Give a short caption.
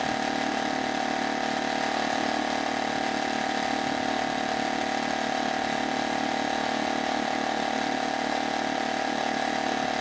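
Brand-new HDX F 2.6 BMS four-stroke outboard motor running steadily with its propeller in a test barrel of water.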